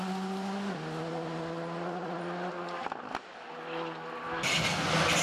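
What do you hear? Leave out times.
Rally car engine holding steady revs.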